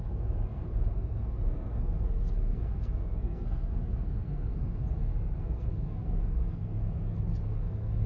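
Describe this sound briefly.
Steady low rumble of a Jeep's engine and tyres, heard from inside the cabin while driving slowly.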